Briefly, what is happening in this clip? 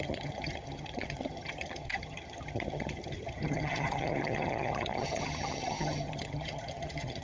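Scuba diver's exhaled bubbles rushing out of the regulator, heard underwater.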